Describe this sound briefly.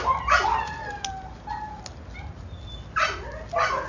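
Dogs barking and yipping in quick runs of short calls, some falling in pitch.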